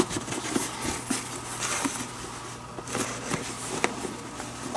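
Leather lace being pulled through the lace holes of a leather catcher's mitt: scratchy rubbing in short strokes, with small clicks as the glove leather is handled.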